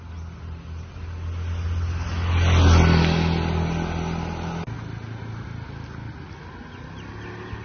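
A motor vehicle passing close by on the road: its engine and tyre noise swell to a peak about three seconds in, the engine note cuts off abruptly about two seconds later, and the noise then fades away.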